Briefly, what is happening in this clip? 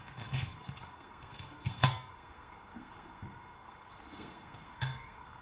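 Metal fork clinking and scraping against a bowl as pieces of battered scampi are speared, in a few separate clinks.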